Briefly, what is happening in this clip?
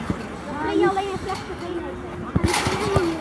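Several voices of players and onlookers calling out across a football pitch, with a few sharp knocks of the ball being kicked.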